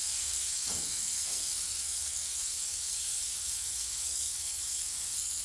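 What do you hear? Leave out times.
Air-bag suspension being aired out: pressurised air hissing steadily from the exhaust valves as the bags deflate.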